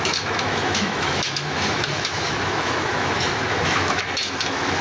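Metal spanner clicking against a chainsaw's bar nuts as they are tightened, a handful of sharp clicks over a loud, steady mechanical rumble.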